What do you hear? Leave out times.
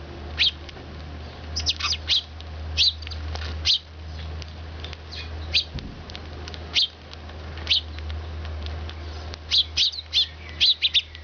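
Eurasian tree sparrows chirping: many short, sharp calls that fall in pitch, coming in quick clusters of two or three with brief gaps between. A steady low hum runs underneath.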